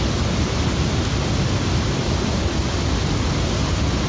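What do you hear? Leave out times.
Steady rush of water pouring over the Varick Dam spillway and through the white-water rapids below it, an even noise heaviest in the low end with no breaks.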